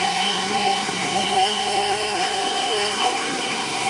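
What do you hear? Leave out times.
Pneumatic die grinder running continuously with a steady high whine and air hiss, grinding down a brass brake line end fitting to reshape it to fit the caliper.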